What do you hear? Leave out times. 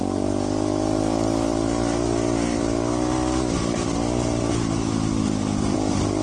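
Voge 300 Rally's single-cylinder engine running under way on a gravel track, its pitch rising and falling over and over as the throttle opens and closes and gears change.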